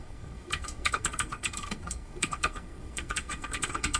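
Typing on a computer keyboard: quick runs of key taps in short bursts, starting under a second in.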